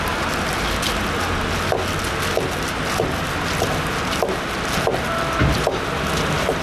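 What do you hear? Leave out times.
Cleaver chopping sundae (Korean blood sausage) on a wooden cutting board.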